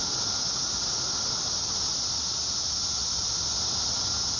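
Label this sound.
cicadas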